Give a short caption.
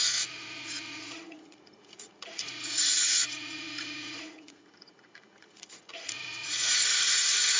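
Wood lathe running while a gouge cuts the outside of a dry spalted maple bowl blank: stretches of hissing, scraping cutting noise that stop and start, over a steady motor hum.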